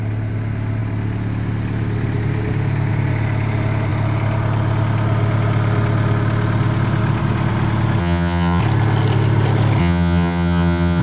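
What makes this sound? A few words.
car engine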